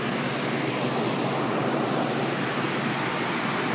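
Steady low background hiss with no distinct events: room tone.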